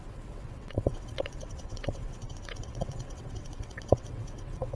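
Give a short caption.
Muffled underwater sound picked up by a submerged camera in river current.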